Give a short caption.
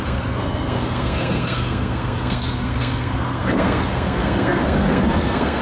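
Kawasaki C751B metro train running, heard from inside the car.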